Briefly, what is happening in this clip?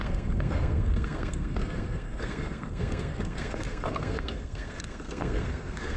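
Mountain bike riding fast over a rough dirt trail: a steady rumble of tyres on dirt and rock, with frequent clicks and rattles from the bike.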